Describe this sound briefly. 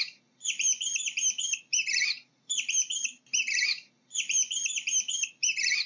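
An animal's high-pitched chirping calls in quick bursts of several chirps each, repeated with short pauses between.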